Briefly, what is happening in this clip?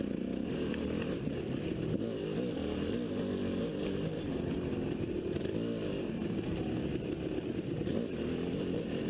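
Dirt bike engine running under the rider, its pitch rising and falling with the throttle as it rides a rough trail.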